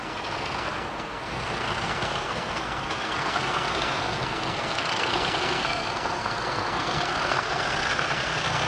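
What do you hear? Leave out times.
Class 37 diesel locomotive, with its English Electric V12 engine, powering a test train away from the platform.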